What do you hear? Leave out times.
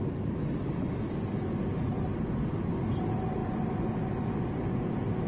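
Steady road noise inside a moving car's cabin: engine running and tyres rolling on wet asphalt.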